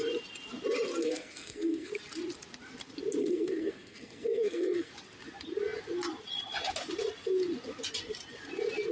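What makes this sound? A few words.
pigeon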